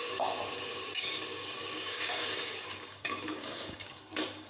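A metal ladle stirring meat, onions and water in an aluminium pressure cooker, with a few sharp knocks of the ladle against the pot.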